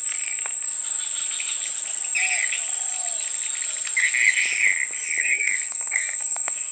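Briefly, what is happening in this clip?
Steady high-pitched insect trill of forest crickets.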